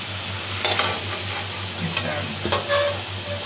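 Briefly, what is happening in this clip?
Potato chunks sizzling in hot oil in an aluminium karahi, with a metal utensil scraping and knocking against the pan several times as the fried potatoes are lifted out.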